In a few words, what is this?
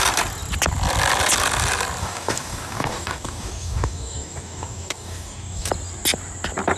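skateboard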